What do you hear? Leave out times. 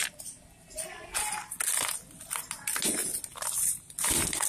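Dry red soil clumps squeezed and crumbled by hand in a plastic tub: gritty crunching and crackling in irregular bursts, with a few short lulls.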